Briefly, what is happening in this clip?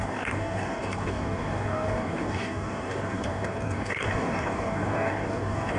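Steady low outdoor background hum, with two sharp clicks.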